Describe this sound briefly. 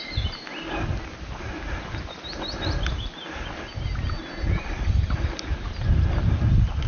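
Woodland songbirds singing, a steady run of short high chirping notes repeated throughout, with a low uneven rumble underneath.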